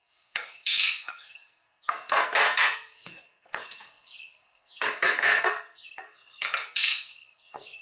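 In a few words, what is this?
hammer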